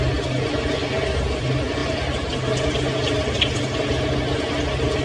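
Pan of chicken and saluyot sinigang boiling as it is stirred with a plastic spatula, with a steady low hum underneath. A single sharp click comes a little past halfway.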